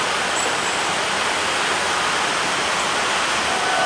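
Steady rushing outdoor noise beside a railway line. At the very end, a level-crossing warning alarm fades in with steady tones.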